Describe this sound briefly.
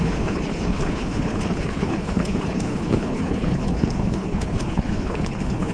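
Wind on the microphone over the steady noise of mountain bike tyres rolling on loose gravel.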